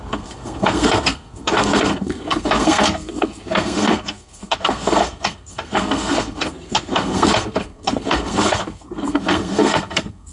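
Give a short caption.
Sewer inspection camera's push cable being fed by hand down a drain line.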